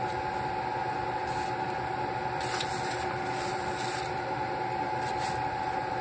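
Small hair dryer's motor running with a steady, high-pitched whine over a hiss of air, on a unit its owner reports as not working. A brief rustle of handling comes about three seconds in.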